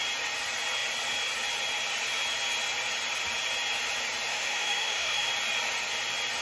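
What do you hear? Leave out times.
Revlon One-Step hair dryer brush running steadily.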